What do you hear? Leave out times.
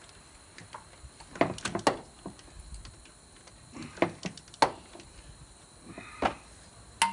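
Sharp metallic clicks and clinks of a torque wrench and socket tightening cylinder head bolts, coming irregularly with short gaps, a few ringing briefly, as the bolts are brought up to torque in sequence.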